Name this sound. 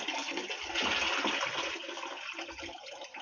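pouring water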